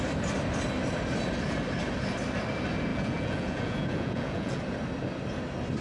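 Freight cars (boxcars and refrigerator cars) rolling past, their steel wheels rumbling and clattering on the rails. The sound slowly gets quieter as the train goes by.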